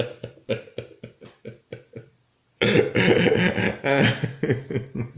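A man's voice making non-speech sounds: a run of short breathy pulses that die away, then, after a brief break about two seconds in, a longer and louder stretch.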